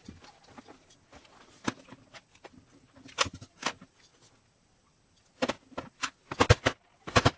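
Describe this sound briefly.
Scattered clicks, clinks and knocks of small hardware and plates being handled, fitted together and set down on a bench during hand assembly.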